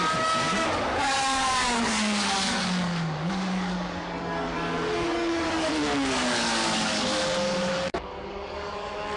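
Historic racing car engines passing at speed, the engine note falling, then rising and falling again as the cars go by. It cuts off sharply for an instant about 7.9 seconds in. The sound comes through a small camera microphone that distorts it badly.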